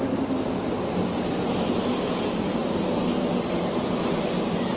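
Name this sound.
race cars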